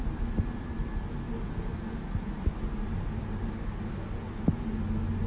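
Samsung laptop booting Windows 7 from its ordinary hard disk drive: a steady low hum with a few faint clicks.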